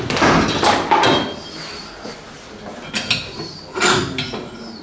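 Scraping and clattering of tools and metal engine parts being handled, in three bursts: a longer one starting about half a second in, then short ones about three and four seconds in.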